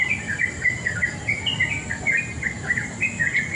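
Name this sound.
bird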